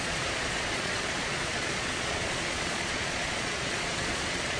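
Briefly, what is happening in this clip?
Water falling steadily over an artificial rock garden waterfall and splashing into a shallow pool: a constant, even rush.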